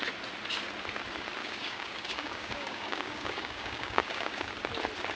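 Heavy rain falling: a steady hiss dotted with many sharp, close drop ticks.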